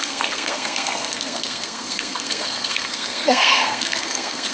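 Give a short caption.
River water trickling and babbling steadily, with many small splashes and drips.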